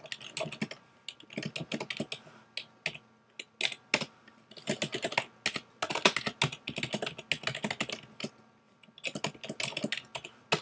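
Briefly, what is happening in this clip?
Typing on a computer keyboard: runs of quick key clicks broken by short pauses.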